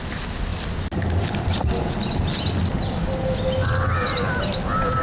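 Birds calling and chirping, with dull low thuds throughout and a single sharp knock about two seconds in.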